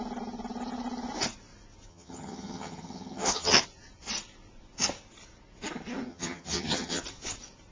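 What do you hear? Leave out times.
Chihuahua growling in long, steady stretches while it worries a large plush stuffed toy. Between the growls come scattered sharp clicks and scuffs from the struggle with the toy.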